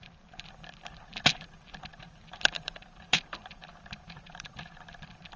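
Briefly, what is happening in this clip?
Mountain bike riding over a loose, stony dirt track: tyres crunching on gravel under a constant rattle, with sharp knocks as the bike jolts over rocks.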